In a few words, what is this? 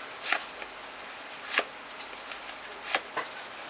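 trading cards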